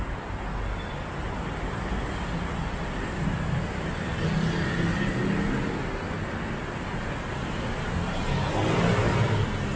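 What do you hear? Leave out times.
Steady city road traffic: cars running along a multi-lane road beside the sidewalk.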